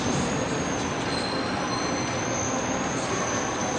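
Steady outdoor background noise with a thin, high steady whistle that comes in and out.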